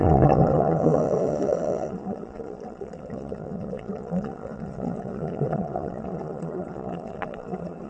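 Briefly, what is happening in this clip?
Underwater ambience picked up by a camera in the water: muffled rushing and bubbling.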